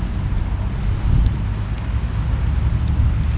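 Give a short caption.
Steady low rumble of road traffic mixed with wind on the microphone.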